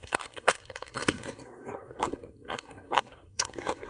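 A person chewing a mouthful of mutton curry and rice, with irregular wet mouth clicks, lip smacks and crunches.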